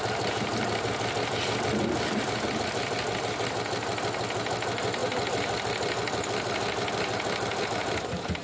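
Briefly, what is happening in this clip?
Juki computerized sewing machine stitching a decorative pattern, running steadily at a fast, even rate.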